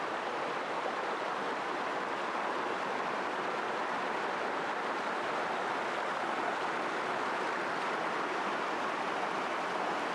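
Whitewater of a mountain stream cascading over boulders: a steady, even rush of water.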